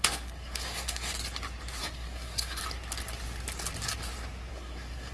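Small zip-lock plastic bag rustling and crinkling as it is handled and opened, a string of short crackles and clicks, busiest in the first four seconds or so.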